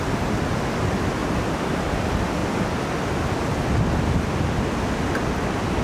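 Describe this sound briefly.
Waterfall and mountain river water rushing, a loud, steady roar of white water.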